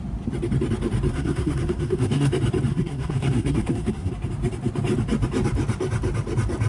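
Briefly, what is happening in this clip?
Coloured pencil shading on paper in a colouring book: faint, rapid back-and-forth scratching strokes.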